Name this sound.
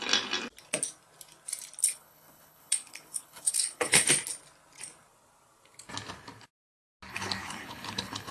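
marbles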